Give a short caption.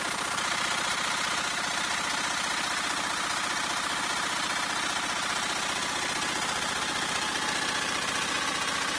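Lister ST-1 single-cylinder diesel engine running steadily with a knocking beat, driving a 4 kW Brush generator.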